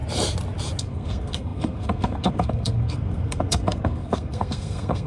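Close-up chewing of a mouthful of spicy noodle salad with pig's ear, with an irregular run of sharp, crisp crunches from about two seconds in as the chewy-crunchy ear cartilage is bitten.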